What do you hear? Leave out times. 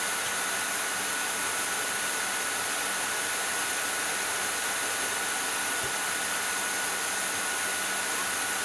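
Steady flight-deck noise of an MD-80 airliner in flight: rushing airflow and engine hum with a thin, steady high whine.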